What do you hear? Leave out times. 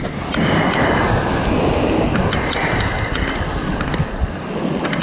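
Wind buffeting the microphone over the wash of small waves on the shore, with a few scattered sharp clicks.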